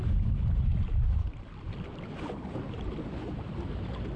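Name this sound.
wind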